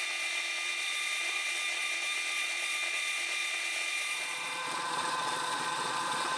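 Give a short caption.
Drill press motor running steadily while boring holes into a soft-wood cabinet door.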